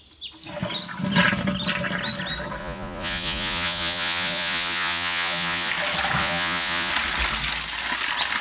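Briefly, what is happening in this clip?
Toilet flushing.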